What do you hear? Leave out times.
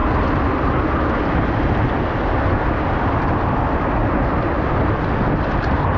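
Steady rush of wind and street traffic heard from a moving bicycle, loudest in the low range.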